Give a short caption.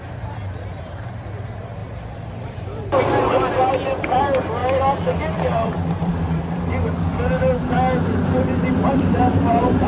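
A pack of race cars running laps on a dirt oval, their engines rising and falling in pitch as the field comes past.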